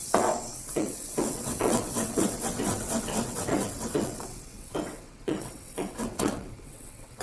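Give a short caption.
Garlic cloves grated by hand on a small handheld metal grater.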